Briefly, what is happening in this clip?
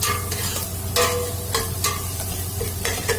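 A metal spoon stirring and scraping masala frying in ghee in a stainless steel pot.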